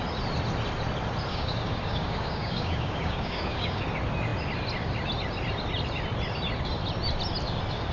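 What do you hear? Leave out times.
Many small birds chirping in quick, short calls over a steady rushing background noise.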